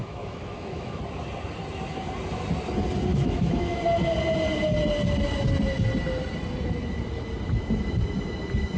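Gatwick Express Class 387 electric multiple unit running into the platform and slowing. Its whine falls steadily in pitch as it slows, a steady high squeal comes in about three and a half seconds in, and the wheels thud unevenly on the rails as the carriages pass close by.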